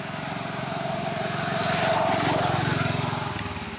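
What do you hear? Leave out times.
A motor vehicle passing by.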